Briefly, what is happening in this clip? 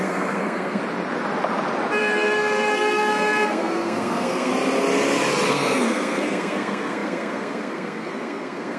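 Steady city street traffic with vehicles driving past.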